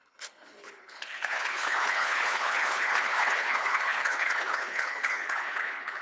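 Audience applauding: the clapping builds about half a second in, holds steady, and fades away near the end.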